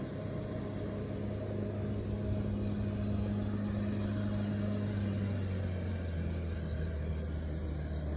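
SHERP amphibious ATV's diesel engine running steadily while its large low-pressure tyres churn through river water, throwing spray. The engine note drops slightly about two-thirds of the way in.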